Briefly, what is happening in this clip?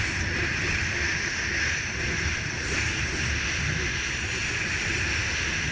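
Racing jet ski's engine running hard at high revs, with water spray rushing past and sharp knocks of the hull hitting chop.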